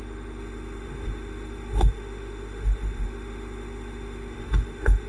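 A handful of clicks from the computer as text is copied and pasted, the sharpest about two seconds in and again near the end, over a steady electrical hum.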